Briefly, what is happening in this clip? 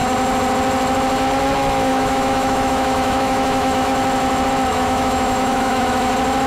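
Electric motors and propellers of a multicopter drone, heard from its onboard camera: a loud, steady multi-tone whine in flight.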